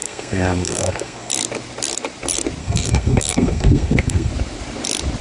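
Socket ratchet with a 10 mm socket on an extension driving a small screw into a plastic trim clip: the pawl clicks in short bursts about twice a second as the handle is swung back and forth.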